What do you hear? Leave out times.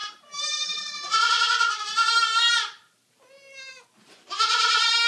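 A baby goat bleating loudly over and over: about five high, drawn-out calls with short gaps between them.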